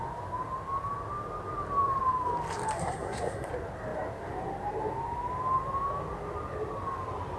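A faint siren sounding a slow wail, its pitch rising and falling in long sweeps about every five seconds.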